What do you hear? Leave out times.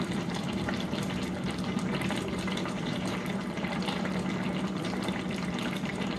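Chinese potato (koorkka) masala curry simmering in an open pan, its thin masala gravy bubbling and spluttering steadily as the water reduces.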